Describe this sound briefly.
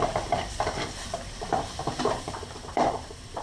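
Chicken pieces frying in the spiced onion-tomato masala in a metal kadai, sizzling while a utensil stirs and scrapes, clinking against the pan.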